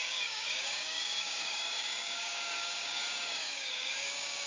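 Corded electric drill spinning a rubber adhesive-removal (eraser) wheel, a steady whine whose pitch dips and recovers twice, about half a second in and near the end, as the wheel bears on the tailgate paint to rub off leftover trim-strip adhesive.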